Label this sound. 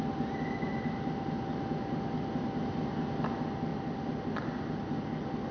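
diesel locomotive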